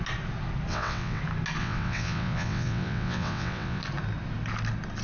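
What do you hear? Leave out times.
Steel spoon stirring a chopped vegetable salad in a stainless steel bowl, clinking and scraping against the metal at an irregular pace, over a low steady hum.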